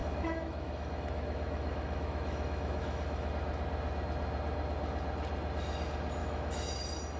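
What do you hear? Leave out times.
Diesel multiple unit engines running steadily with a deep hum as a two-car diesel unit draws into the platform.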